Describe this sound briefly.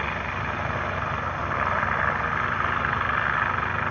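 Robinson R22 light helicopter flying at a distance: a steady rapid rotor chop over piston-engine drone, rising and falling in level as it manoeuvres.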